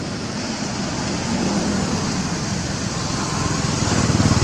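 A motor engine running in the background, swelling louder about three and a half seconds in, over a steady noisy hiss.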